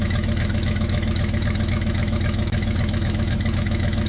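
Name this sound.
truck engine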